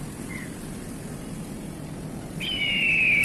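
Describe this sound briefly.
Bird calls.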